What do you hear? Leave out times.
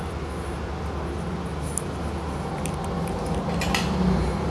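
Steel spatula scraping and clinking against a steel kadhai as cumin, coriander and fenugreek seeds are stirred while dry-roasting.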